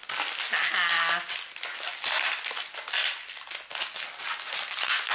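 Plastic packaging bag crinkling as it is handled and pulled open, with sharp rustles about two, three and five seconds in.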